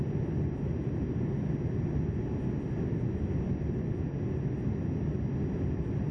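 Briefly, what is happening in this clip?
Steady cabin noise inside a Boeing 787-8 on descent toward landing, heard from a window seat beside its Rolls-Royce Trent 1000 engine. An even, loud rumble of engine and rushing air, with faint steady high tones.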